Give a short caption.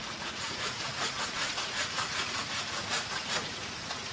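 Bamboo being worked by hand on a pole platform: stretches of quick rhythmic scraping and tapping over a steady hiss.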